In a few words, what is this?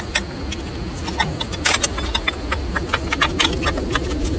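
handling noise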